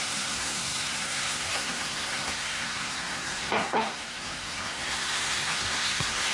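Chicken pieces and shredded carrot sizzling in oil in a frying pan. About three and a half seconds in, two brief louder sounds as a heap of mushrooms goes into the pan, and the sizzle turns fainter for a moment before picking back up.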